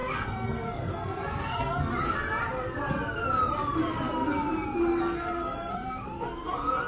pendant le tournage de Signature
St Denis, Reunion, 8 August 2010